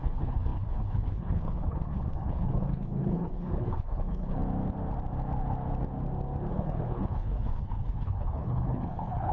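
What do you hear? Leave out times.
Car engine heard from inside the cabin, rising and falling in pitch with throttle and gear changes as the car is driven hard through a cone course.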